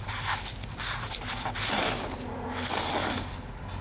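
Handling noise from a camera being picked up and repositioned: faint rustling and a few light knocks over a steady low hum.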